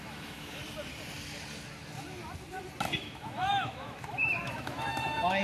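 Outdoor volleyball match ambience: a low murmur of spectators' voices, then one sharp smack about two and a half seconds in followed by shouts. A voice starts calling near the end.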